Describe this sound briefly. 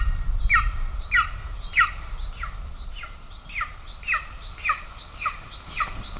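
Golden eagle eaglet food-begging.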